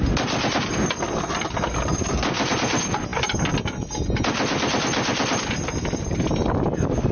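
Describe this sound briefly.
Pedestal-mounted heavy machine gun firing long bursts of rapid, evenly spaced shots.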